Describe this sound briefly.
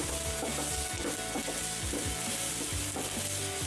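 Chopped onion, green chilli and capsicum sizzling in oil in a non-stick frying pan over a high gas flame, stir-fried with a wooden spatula that scrapes and knocks against the pan again and again.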